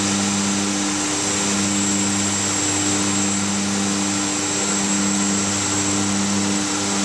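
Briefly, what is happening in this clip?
Cockpit noise of a Mitsubishi MU-2's twin Garrett TPE331 turboprops on approach.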